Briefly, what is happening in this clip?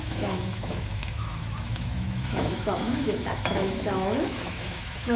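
Metal ladle stirring and scraping kroeung spice paste as it fries in a steel wok, with pieces of fish being turned through it: a continuous scraping sizzle with a few sharper clinks of ladle on wok.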